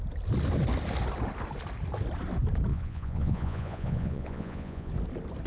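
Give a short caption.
Wind buffeting the microphone and choppy water lapping against a plastic fishing kayak's hull.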